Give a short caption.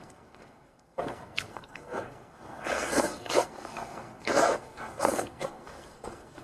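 Close-miked mukbang eating sounds.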